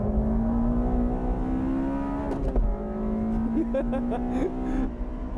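Honda DOHC inline-four race car engine heard from inside the cabin, pulling hard under acceleration with its pitch climbing steadily. The pitch drops sharply about three seconds in, then climbs slowly again.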